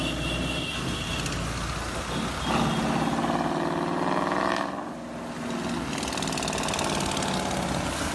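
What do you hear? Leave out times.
Ford Mustang GT's V8 through an Armytrix headerback exhaust, accelerating and revving hard. The pitch climbs and falls back several times.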